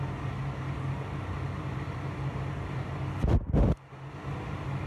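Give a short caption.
Kanto Railway diesel railcar engine idling with a steady low hum.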